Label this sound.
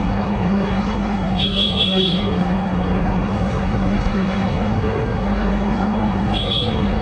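motorcycle engine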